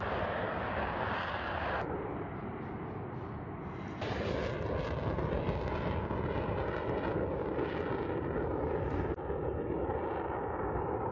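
Sukhoi Su-57 fighter's twin jet engines running at high power through takeoff and climb-out: a loud, steady rumble with a rough crackle. The sound shifts abruptly several times and cuts off suddenly near the end.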